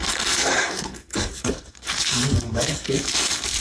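Plastic bags crinkling as they are handled and pulled open, with a short lull a little over a second in.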